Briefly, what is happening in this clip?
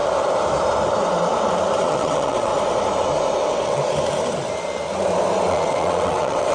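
Radio-controlled construction machines running: a steady whir of their motors and drive.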